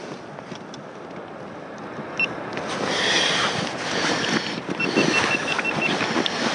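Rustling and scattered clicks of gear being handled in a kayak's cockpit, getting louder from about halfway through and cutting off suddenly near the end.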